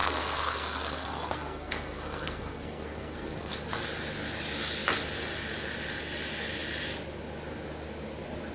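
A cat playing with a toy mouse: a few sharp clicks and taps over a steady whirring, mechanical-sounding hum, whose higher hiss cuts off suddenly about six and a half seconds in.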